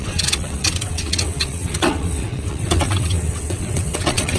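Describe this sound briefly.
A steady low rumble with scattered metal clinks and knocks.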